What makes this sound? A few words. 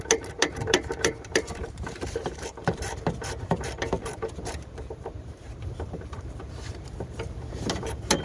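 ratchet wrench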